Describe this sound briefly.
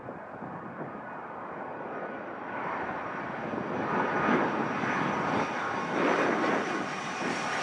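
Boeing 757's twin jet engines on landing approach, growing steadily louder as the aircraft nears and passes close by, with a whine that falls in pitch.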